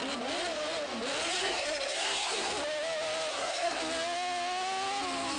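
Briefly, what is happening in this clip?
Several autocross race cars running flat out on a dirt circuit, their engines overlapping and rising and falling in pitch as they rev hard and change gear.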